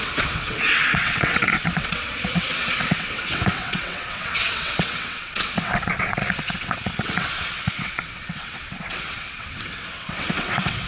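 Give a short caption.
Grappling on foam mats during a ju-jitsu sparring roll: bodies and feet thump and scuff against the mats in an irregular run of knocks over a hiss.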